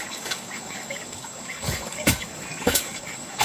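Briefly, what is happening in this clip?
Sharp knocks and clicks at irregular intervals.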